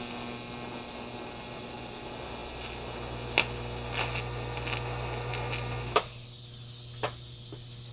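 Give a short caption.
TIG welding arc buzzing with a steady electrical hum and crackle as weld is built up on a broken, flush steel exhaust stud in an aluminum cylinder head.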